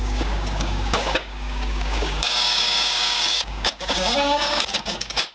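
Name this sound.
rotary tool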